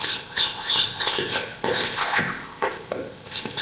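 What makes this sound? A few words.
spoon stirring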